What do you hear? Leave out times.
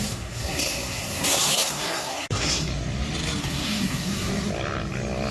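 Dirt bike engines revving up and down as the bikes ride round a motocross track, the pitch rising and falling again and again.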